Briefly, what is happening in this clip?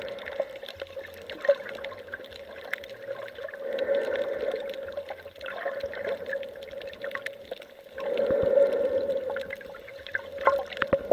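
Underwater sound of a snorkeler breathing through the snorkel.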